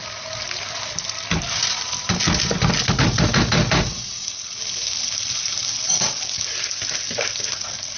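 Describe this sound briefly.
Dry red lentils and rice tipped into a metal pot of hot melted butter.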